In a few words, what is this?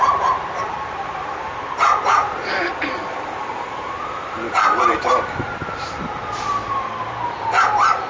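siren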